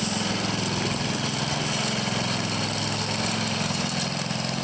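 John Deere 110 lawn and garden tractor's single-cylinder Kohler engine running steadily as the tractor is driven slowly.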